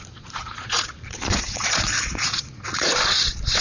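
Disposable plastic glove crinkling and crackling as a gloved hand handles a small, wet fish organ, with a sharp click about one and a half seconds in.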